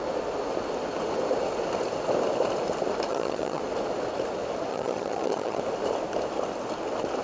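Heavy rain falling: a steady hiss with a few scattered drop taps.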